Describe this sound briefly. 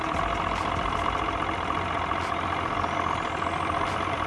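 Boat motor running steadily under way, with a steady rushing noise over it.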